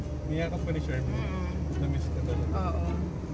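Steady low rumble of a car's interior while driving, with soft, indistinct talking over it; the rumble eases slightly past two and a half seconds in.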